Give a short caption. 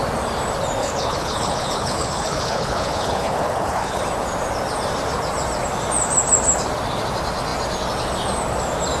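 Wild songbirds calling.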